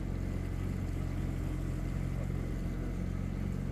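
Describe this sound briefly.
Engine of the boat carrying the camera, running steadily at low cruising speed through the marina: a constant deep hum.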